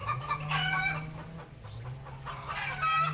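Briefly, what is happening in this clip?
Chickens clucking over and over.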